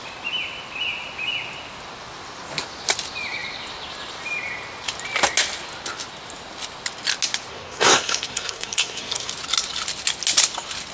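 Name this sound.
handling clicks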